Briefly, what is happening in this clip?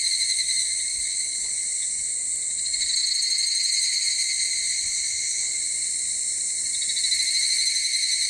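A chorus of higurashi (evening cicadas, Tanna japonensis) singing.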